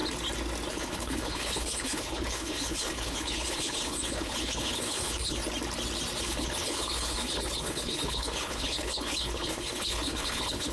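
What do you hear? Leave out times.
A flock of finches chirping and twittering without pause: many short, high chirps overlapping.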